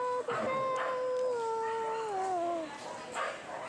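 A dog howling: a short held note, then a long one of over two seconds that slides down in pitch near its end, followed by quieter cries.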